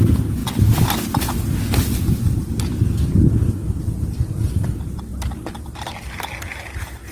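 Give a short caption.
Rustling and handling noise while a fish shot with a fishing slingshot is hauled in on the reel's line, with a low rumble and scattered knocks.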